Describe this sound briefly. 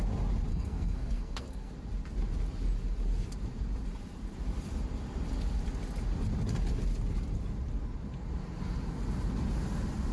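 Car interior road noise while driving: a steady low rumble of tyres and engine.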